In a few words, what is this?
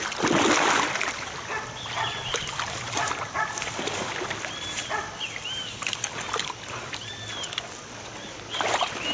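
fish splashing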